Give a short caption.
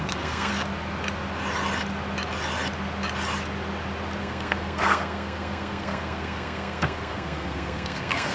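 Repeated rasping strokes of a hand-held round chainsaw file across the cutters of an Oregon 3/8" full-chisel chain on a Stihl 661C, stroke after stroke in short runs, sharpening a chain that had gone dull.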